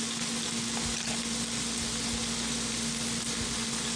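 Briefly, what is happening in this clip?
Diced potatoes and green beans sizzling gently in oil in a frying pan on low heat: a steady hiss with a few faint ticks, over a steady low hum.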